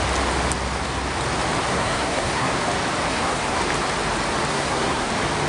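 Steady rain falling: an even hiss with a few faint ticks.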